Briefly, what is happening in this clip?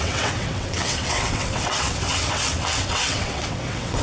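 Thin paper rustling and crinkling in irregular short bursts as sheets are handled, pressed down by hand onto a gel printing plate and peeled back off.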